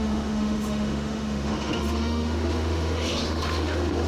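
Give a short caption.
Diesel engine of heavy construction machinery running steadily.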